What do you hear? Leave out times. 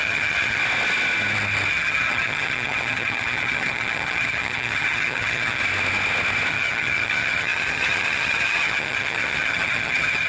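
Quarter midget race car's small engine running hard, heard from the driver's helmet camera.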